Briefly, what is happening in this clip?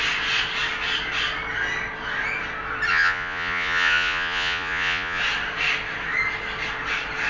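Budgerigars chattering and squawking without a break.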